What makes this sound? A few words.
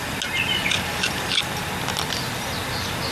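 screwdriver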